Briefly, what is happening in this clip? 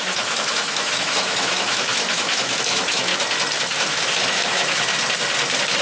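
Paper-flag assembly machine running steadily: a rapid, even mechanical chatter, with a faint thin high tone coming and going.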